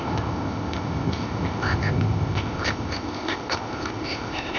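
Scattered light clicks and ticks as the opened Stork SC15 thermostat's plastic setting dial and mechanism are handled and turned by hand. A low hum sounds under them for the first three seconds or so.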